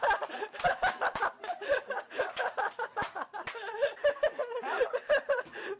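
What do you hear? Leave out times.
People laughing and snickering, with scattered sharp knocks and bumps throughout.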